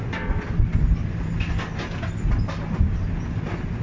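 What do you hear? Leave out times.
Potato harvester running: a steady low drone from the machine, with frequent knocks and rattles as potatoes tumble over its web conveyor and picking table.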